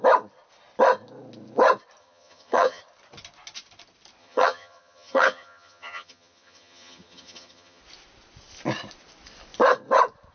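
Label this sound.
dog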